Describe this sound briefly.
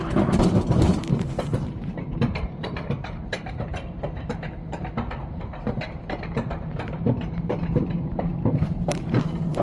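Alpine coaster sled being hauled up the lift section of its steel track: a steady run of clattering and clacking over a low steady hum.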